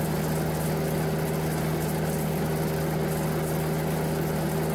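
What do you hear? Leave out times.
TimberKing 2020 sawmill's diesel engine running the band blade, still warming up after a cold start in below-freezing weather.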